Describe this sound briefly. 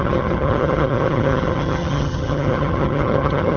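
Steady, loud road and wind noise of a vehicle running down a mountain road.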